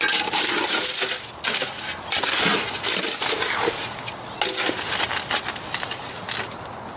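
Shovel chopping and scraping through concrete mix in a steel wheelbarrow, in irregular strokes; a few strokes hit the tub with a short metallic ring. The strokes stop about a second before the end.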